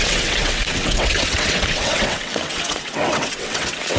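Mountain bike descending a muddy enduro trail: a steady rushing noise from tyres on wet dirt and air, with scattered knocks and rattles from the bike over bumps.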